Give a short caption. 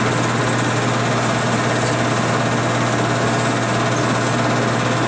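An 8mm film projector running, a steady mechanical whirr with a low hum that does not change.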